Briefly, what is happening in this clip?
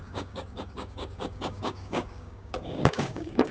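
Honey bees buzzing steadily at an opened hive.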